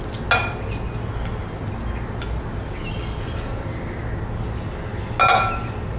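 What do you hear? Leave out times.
Kitchen work at a glass mixing bowl. First a fork beats eggs with quick light ticks.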